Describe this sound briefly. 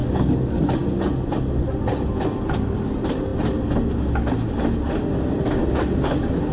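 Passenger train carriage running along the track, its wheels clicking and clattering over the rails in a dense, uneven stream over a steady low rumble.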